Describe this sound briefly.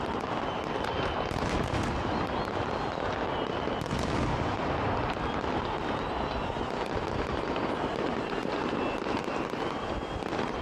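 Fireworks display: a continuous stream of bangs and crackles from shells bursting, with a few louder bangs among them.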